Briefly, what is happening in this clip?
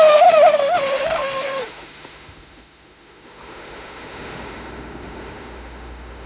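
Brushless electric motor of a Delta Force Cyber Storm RC speedboat whining at speed, its pitch wavering.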